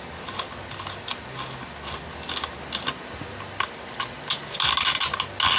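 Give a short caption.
Small screwdriver backing long screws out of a black 3D-printed plastic project box: scattered light clicks and ticks, with the loose metal screws set down on the table.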